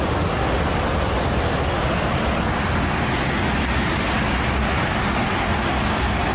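Steady rush of a river waterfall pouring down over a series of rocky steps.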